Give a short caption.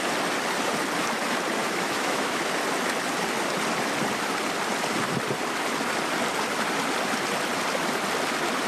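Fast, shallow rocky stream rushing and splashing over boulders, a steady loud water noise.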